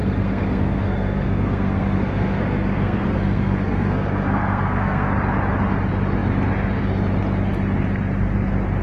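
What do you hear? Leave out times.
Road traffic noise with a steady low engine hum underneath.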